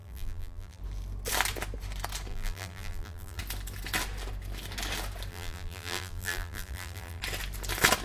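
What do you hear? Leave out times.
Foil trading-card pack crinkled and torn open by gloved hands: irregular crinkling and crackling.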